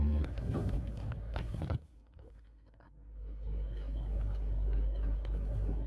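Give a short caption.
Low, steady road rumble of a moving car heard from inside the cabin, with the drone of passing traffic.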